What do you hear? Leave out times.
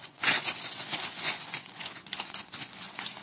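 Clear plastic packet of toy bamboo-copters crinkling in irregular crackles as hands open it and handle the contents.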